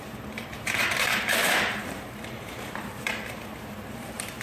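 Brief rustling and scraping handling noises, loudest about one and a half seconds in, then a single light click a little past the three-second mark.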